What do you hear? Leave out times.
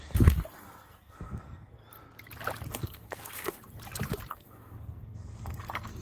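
Shallow river water sloshing and lapping around a hand-held trevally as it is held in the current to revive it before release, with scattered small splashes.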